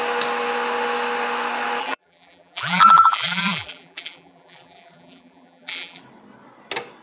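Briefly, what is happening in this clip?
Hot-air popcorn machine running, its fan and heater giving a steady hum, with scattered sharp pops of the last kernels.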